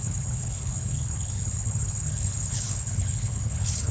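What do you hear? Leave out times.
Insects chirring in a steady high drone over a low steady rumble.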